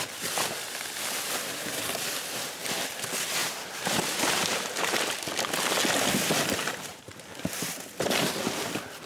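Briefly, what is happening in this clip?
Plastic trash bags crinkling and rustling as they are handled and shifted, a dense irregular crackle broken by small knocks and clatters.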